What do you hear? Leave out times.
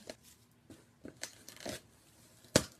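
Cardboard shipping box being opened by hand: packing tape tearing and flaps rustling in several short spells.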